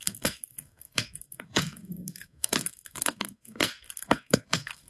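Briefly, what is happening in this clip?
Wood fire crackling and popping in many sharp, irregular cracks, with spells of hiss from beef and onions searing on a hot stone slab set over the flames.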